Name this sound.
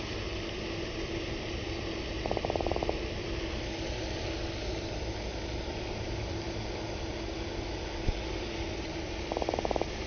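fish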